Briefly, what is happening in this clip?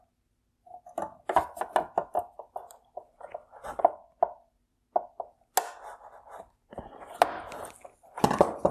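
Needle-nose pliers working at the plastic headlight housing to release a mounting tab: irregular clicks, taps and short scrapes of metal on plastic.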